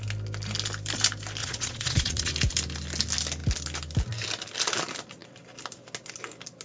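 Foil booster-pack wrapper crinkling and tearing as it is handled and opened, a dense run of short crackles that thins out after about five seconds.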